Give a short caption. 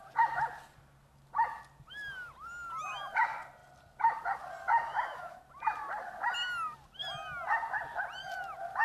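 Several kittens meowing again and again: short, high, thin calls that rise and fall in pitch, often overlapping one another.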